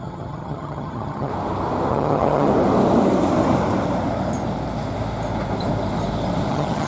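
Road traffic: a Hino 500 box truck's diesel engine running steadily as it approaches, under tyre and road noise that swells about two to three seconds in and then holds.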